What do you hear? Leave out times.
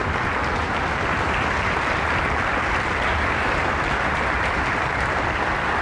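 Audience applauding in a concert hall.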